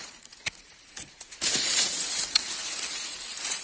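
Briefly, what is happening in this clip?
Rustling of leaves and undergrowth as someone moves through the forest floor, an uneven hiss that swells and fades, with a couple of sharp clicks.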